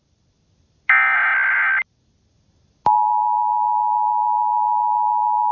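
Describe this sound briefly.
Emergency Alert System Required Monthly Test broadcast.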